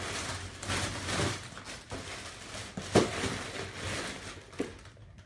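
Gift wrapping paper crinkling and rustling as a present is pulled open and unwrapped, with one sharper crackle about three seconds in; the rustling dies down near the end.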